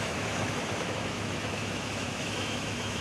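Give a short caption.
Cars driving through a flooded street: engines running and tyres churning through standing water in a steady wash of noise.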